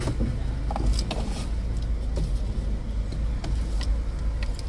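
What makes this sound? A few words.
car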